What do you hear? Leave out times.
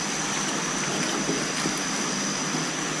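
Shallow creek water running steadily over rocks.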